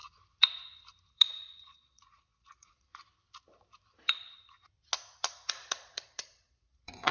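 Stone mortar and pestle crushing water-soaked oat flakes: soft scraping clicks with a few ringing clinks of stone on stone. Near the end, a quick run of sharp taps and a short crunch as an eggshell is cracked.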